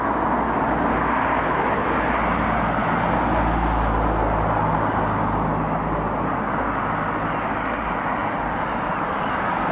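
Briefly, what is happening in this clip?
Road traffic noise.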